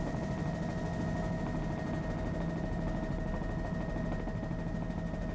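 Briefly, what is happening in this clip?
Helicopter in flight heard from inside the cabin: a steady turbine whine over a low rotor drone.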